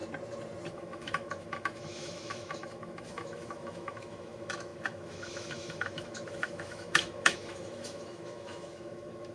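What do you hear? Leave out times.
Small metal screws and washers clicking and tapping as they are handled and fitted into a wooden saw handle.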